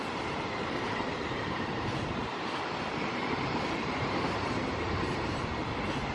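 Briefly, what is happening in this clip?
Long container freight train passing at speed. Its wagons' wheels run over the rails in a loud, steady rush broken by many short clacks.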